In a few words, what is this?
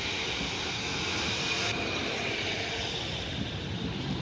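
train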